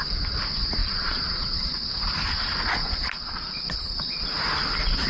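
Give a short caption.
Steady high-pitched drone of a chorus of calling insects, with short chirping trills coming and going over it and occasional low rumbles of wind on the microphone.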